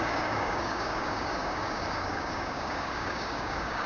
Berlin: Vermessungspunkt Maybachufer / Bürknerstraße - Klangvermessung Kreuzkölln ::: 28.02.2012 ::: 02:06
Berlin, Germany